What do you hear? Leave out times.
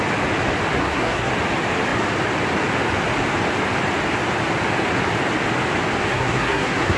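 Heavy downpour: the steady hiss of torrential rain falling, with water spilling off roofs and balconies.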